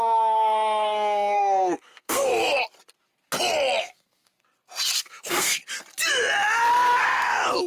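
A person's voice doing character cries: one long held note that sags and breaks off about two seconds in, then several short cries and one long yell that rises and falls in pitch.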